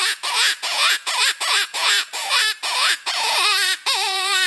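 Open-reed predator hand call (the Snack Time) blown to imitate a hare in distress. It starts with a fast run of short, bending cries, about three a second, and from about two-thirds of the way through turns to longer, drawn-out quavering wails.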